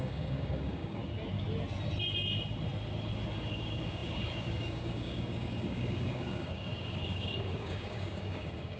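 Auto-rickshaw engine running steadily as it rides through city traffic, heard from inside the open cabin, with vehicle horns honking a few times, the loudest about one and a half seconds in.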